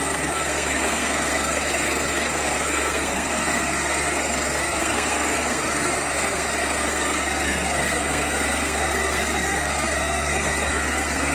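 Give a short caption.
Borewell drilling rig running steadily while drilling: a loud, unbroken drone of the rig's engine and air compressor driving the drill.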